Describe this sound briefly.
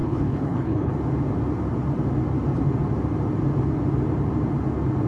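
Steady cabin drone of a Boeing 757-300's jet engines and the airflow, heard from a seat beside the wing in flight, with an even low hum running under the rush of air.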